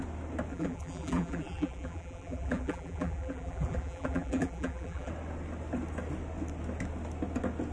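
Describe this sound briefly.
Hand screwdriver turning the screws that hold a replacement magnetron inside a microwave oven: irregular small metal clicks, knocks and scrapes of the tool and screws, over a steady low hum.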